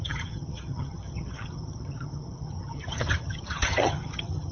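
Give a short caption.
Canada goose moving through a shallow creek pool, the water sloshing and splashing around it in short irregular strokes.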